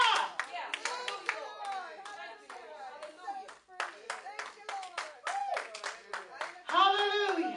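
Repeated hand clapping, with voices calling out over it, and a loud drawn-out vocal cry about six and a half seconds in.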